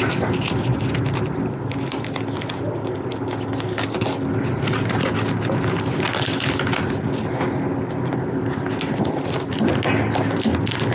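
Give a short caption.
Clear plastic photocard binder sleeves crinkling as pages are turned and handled, in irregular soft rustles and clicks, with a faint steady low hum underneath.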